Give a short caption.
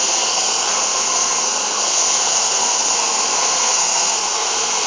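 Hot-air balloon's propane burner firing in one long, steady blast.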